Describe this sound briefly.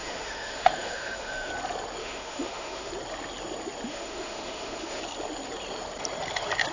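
Shallow stream running steadily over stones.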